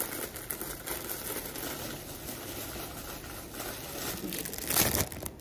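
Crinkling and tearing of a small mandarin orange being handled and peeled by hand, with a louder crackle about four and a half seconds in.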